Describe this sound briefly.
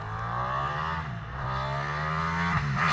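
Ducati 959 Panigale's Superquadro L-twin engine accelerating hard toward and past the listener, its pitch climbing and dropping back at each of several upshifts.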